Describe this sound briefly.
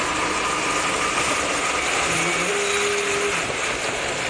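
Steady rush of airflow over a glider's canopy in flight, with the glider's audio variometer giving short steady tones that jump between pitches now and then.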